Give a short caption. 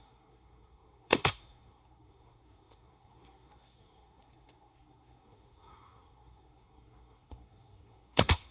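Air-powered DeWalt nail gun firing nails into a pine frame rail on plywood.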